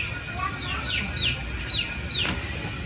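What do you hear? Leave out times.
A bird chirping over and over.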